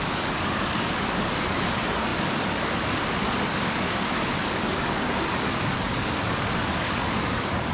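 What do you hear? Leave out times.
A waterfall's falling water rushing close by in a loud, steady, even hiss.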